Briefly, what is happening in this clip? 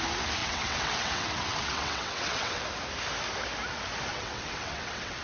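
Fountain water jets splashing into a stone basin.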